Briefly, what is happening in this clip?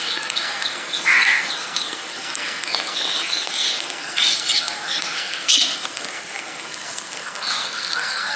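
Farmyard fowl calling on and off, with honking calls among other bird calls, and scattered sharp crackles between them.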